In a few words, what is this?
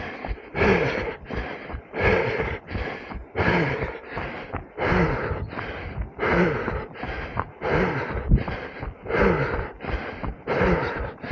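breathing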